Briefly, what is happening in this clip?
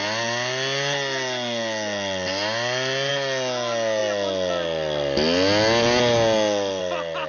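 Small scooter engine running on deodorant aerosol (butane propellant) sprayed straight into its intake manifold, with no carburetor fitted.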